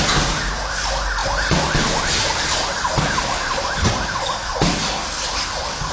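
Boxing punches landing on a trainer's pads: about six sharp thuds spread through, with many short squeaks from shoes on the ring canvas.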